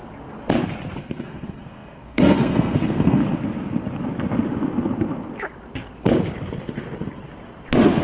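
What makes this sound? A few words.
fireworks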